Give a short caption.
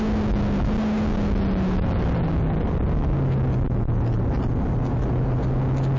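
Onboard sound of a Skip Barber race car at speed, very loud and overloaded: the engine note holds steady under heavy wind and road roar.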